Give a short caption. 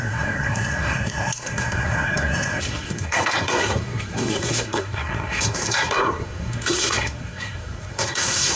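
Dishes and cutlery clinking and clattering: irregular knocks of crockery and metal, several of them ringing briefly.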